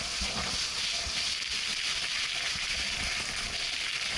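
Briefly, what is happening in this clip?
Steady hiss of riding along a wet, muddy trail, from tyres and air rushing past.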